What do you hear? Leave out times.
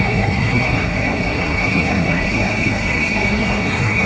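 Helicopter engine and rotor noise heard from inside the cabin: a steady drone with a constant high whine, swelling briefly a few times.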